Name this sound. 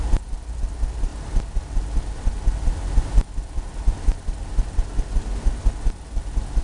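paintbrush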